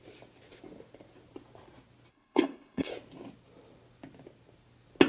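Needle-nose pliers gripping and bending up a sheet-metal locking tab on a dryer's heater housing, the tab that keeps the mica heater from rotating out of place. Light scrapes and ticks of steel on steel, with sharp clicks about two and a half seconds in and near the end, the last the loudest.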